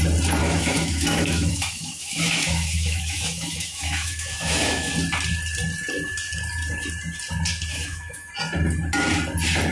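Corn flakes frying in an iron kadai, a steady sizzling hiss, while a wire skimmer stirs them and scrapes and clicks against the pan. One loud metal knock comes a little over eight and a half seconds in.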